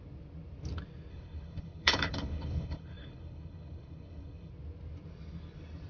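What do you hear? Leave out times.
Small handling sounds on a laminate workbench.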